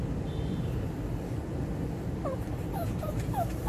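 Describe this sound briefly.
Small white long-haired dog crying in the back seat of a car.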